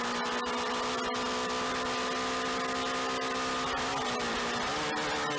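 Police motorcycle's engine running hard at speed, heard from the rider's camera with wind rushing over the microphone. The engine pitch holds steady, dips briefly about four seconds in as the throttle eases for a turn, then climbs back.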